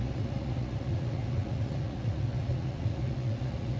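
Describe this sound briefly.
ClimateMaster heat pump unit running with a steady low hum and a constant machine noise.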